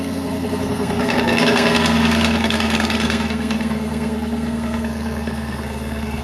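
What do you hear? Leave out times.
Car engine idling steadily just after being started.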